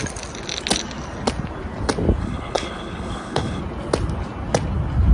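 Footsteps on hard pavement at an even walking pace: about ten sharp heel strikes, a little under two a second, over a low background hum.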